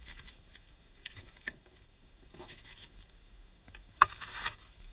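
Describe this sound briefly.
Scattered sharp clicks, taps and scrapes of pliers and small tools working the thin sheet-metal body of a clockwork toy locomotive as it is taken apart.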